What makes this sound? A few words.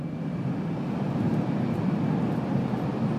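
train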